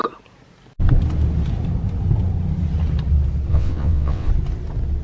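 Steady low rumble of car engine and road noise inside the cabin, starting abruptly about a second in.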